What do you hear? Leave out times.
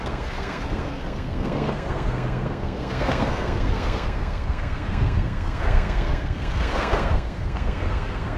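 Lake water splashing as a swimmer wades in and swims through the shallows.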